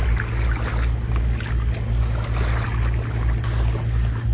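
A steady low rumble under a soft, even wash of noise and a few faint ticks, with no voices.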